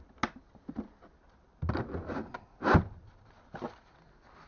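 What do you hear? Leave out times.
Hard plastic tool case clicking and knocking as it is packed into a metal tool-chest drawer.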